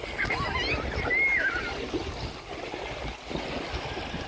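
Wind buffeting the microphone and low rolling rumble from a slow-moving open electric cart, with brief high-pitched calls between about half a second and two seconds in.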